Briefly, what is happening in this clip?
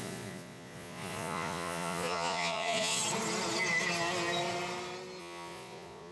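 Two-stroke racing kart engines passing at speed.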